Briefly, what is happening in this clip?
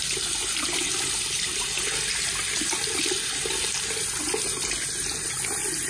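Water spraying steadily from a salon shampoo-bowl shower head onto wet, lathered hair and splashing into the basin while the hair is rinsed. Fingers work through the wet hair under the spray, adding faint wet crackling.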